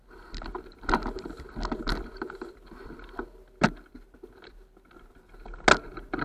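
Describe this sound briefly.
Mountain bike rattling down a rough forest trail over steps and roots: many sharp knocks and clatters from the bike, over tyres rolling on dirt.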